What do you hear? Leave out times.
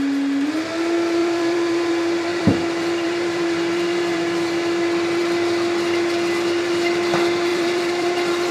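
High-powered countertop blender running steadily, blending a coconut yogurt mixture.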